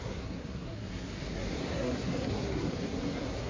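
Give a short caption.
Wind buffeting the microphone in a steady low rumble, over the wash of small waves on the beach.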